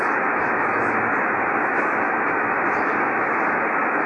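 Steady static hiss of 75-meter band noise from a Yaesu FT-1000MP Mark-V HF transceiver's speaker, tuned to lower sideband with no station talking.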